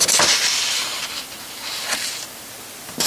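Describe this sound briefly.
Pages of a paper instruction booklet being handled and turned: several bursts of paper rustling and crinkling with sharp flicks.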